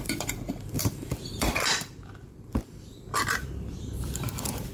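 Ring-pull lid of a metal dog-food can being pried up and peeled back: a series of sharp metallic clicks and short scrapes, the loudest about one and a half seconds in.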